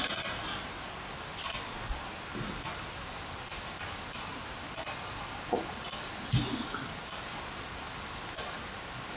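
Computer mouse clicking: about a dozen separate clicks spread unevenly, some in quick pairs. A couple of them are duller knocks.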